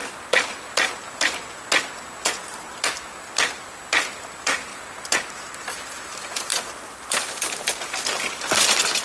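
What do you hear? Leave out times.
A blade chopping into a hazel stem at the base of a coppice stool.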